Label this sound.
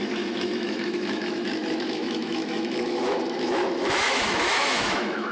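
motorcycle engine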